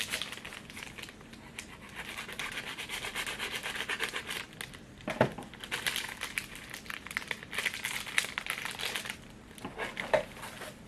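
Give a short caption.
Plastic snack pack of biscuit sticks crinkling in stretches as it is handled and worked open, with a few sharp clicks, three in all.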